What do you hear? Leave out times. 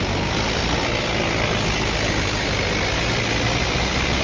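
Tractor diesel engine running hard and steady.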